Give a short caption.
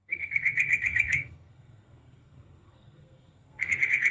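Yellow-vented bulbul (trucukan) calling.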